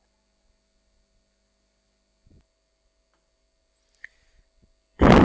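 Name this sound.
room tone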